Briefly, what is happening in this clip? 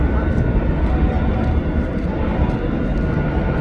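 Steady low rumble of outdoor urban and construction-site background noise, with faint ticks over it.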